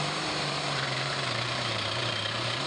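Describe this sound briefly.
Ford 9000 tractor's turbocharged diesel engine pulling a sled under full load.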